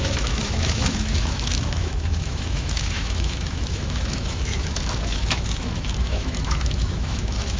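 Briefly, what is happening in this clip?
Low rumbling handling noise from a handheld camera being moved, with scattered crackles and rustles over faint room ambience.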